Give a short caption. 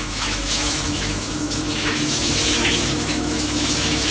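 Handheld shower head running, spraying water onto a dog's coat and the shower floor as the dog is rinsed. A steady low hum runs beneath it.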